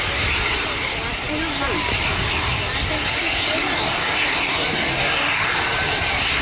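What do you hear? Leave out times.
Embraer Legacy 500 business jet taxiing on its twin Honeywell HTF7500E turbofans at idle power: a steady jet whine over a broad rumble.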